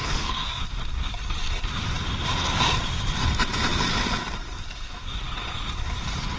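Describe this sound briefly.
Skis sliding and scraping over packed snow during a downhill run: a steady hiss and scrape.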